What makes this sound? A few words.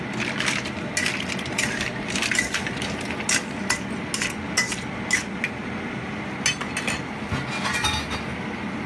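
mussel shells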